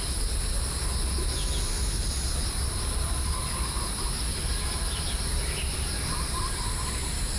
Birdsong, Sony PCM D50 + Soundman OKM II
北投區, 台北市 (Taipei City), 中華民國, June 2012